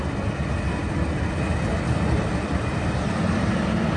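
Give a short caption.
MAN heavy-haul tractor unit's diesel engine running steadily as it pulls a lowboy trailer loaded with a tracked excavator.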